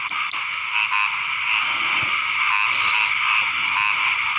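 Frogs calling in a chorus: short pulsed croaks repeating over a steady high background chorus, with three sharp clicks in the first half second.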